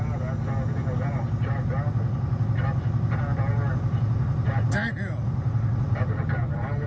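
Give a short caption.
Semi truck's engine and road noise droning steadily inside the cab at highway speed.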